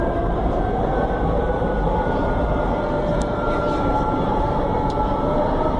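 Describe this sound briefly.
Inside a CSR-built electric multiple unit under way.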